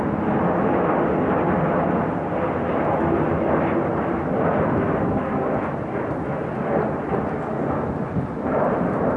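Airbus A380-841's four Rolls-Royce Trent 970 engines, a steady jet rumble with faint whining tones, slowly fading a little as the aircraft moves away.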